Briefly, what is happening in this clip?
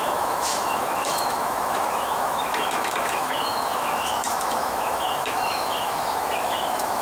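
Scattered sharp metal clicks and taps from a hand tool working on the MX-5's short shifter mounting.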